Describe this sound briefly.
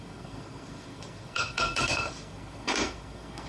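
Kitchenware clinking while condensed milk is scraped out of its can with a spatula: a few faint clicks.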